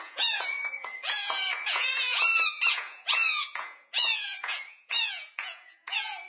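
Yellow parrot singing: a rhythmic run of short, squawky calls, about two a second, each bending downward in pitch.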